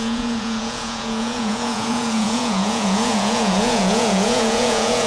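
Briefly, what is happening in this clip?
Pro stock diesel pickup truck engine under a pulling run.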